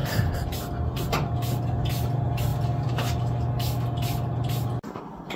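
A steady low hum with a faint tone above it and a run of light ticks, which cuts off abruptly about five seconds in, leaving a quieter background.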